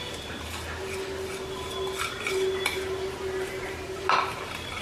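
Plastic spoon scraping leftover pickle masala from a plastic bowl into a plastic container, with a few light clicks, then two sharp knocks near the end.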